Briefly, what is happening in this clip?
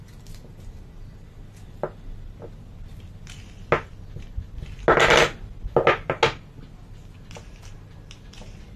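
Small wooden star knobs and handle pieces set down and moved about on a wooden tabletop.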